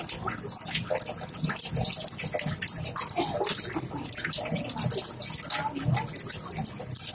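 Saltwater aquarium water bubbling and trickling, with a steady crackle of small bubbles.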